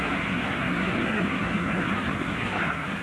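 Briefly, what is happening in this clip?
Small motorboat running across open water.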